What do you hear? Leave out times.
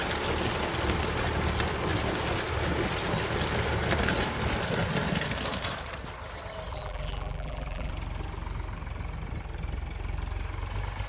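Tractor-mounted disc plough's steel discs cutting through dry, stony soil: a dense, continuous crackle and crunch of breaking clods and stones over the steady low hum of the tractor engine.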